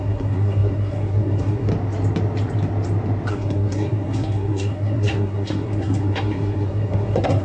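Milk poured from a carton into a blender jar of fruit: a soft, steady trickle with faint drips and ticks, over a low steady hum. A couple of louder knocks near the end.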